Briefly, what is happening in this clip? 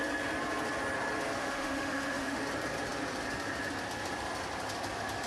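G-scale model freight train rolling past on its track: a steady whine from the locomotives with a run of light clicks from the wheels on the rails, slowly fading as the train moves on.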